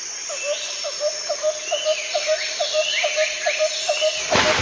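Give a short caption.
Birds calling.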